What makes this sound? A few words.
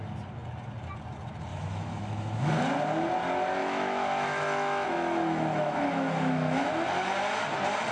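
car engine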